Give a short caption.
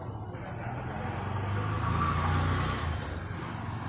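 A motor vehicle passing on the road.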